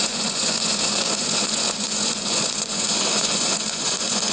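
Steady hiss-like static with a faint low hum and light irregular crackle.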